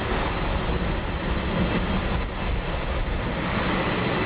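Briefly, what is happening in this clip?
Jet engines of a Boeing 767-300 airliner running at taxi power as it taxis, a steady high whine over a low rumble.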